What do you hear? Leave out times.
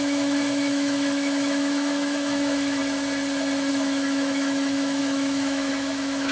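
Countertop blender inside a clear sound-enclosure hood, blending frozen banana, avocado, peanut butter and almond milk into a thick smoothie.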